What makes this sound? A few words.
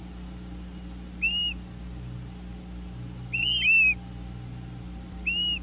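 bird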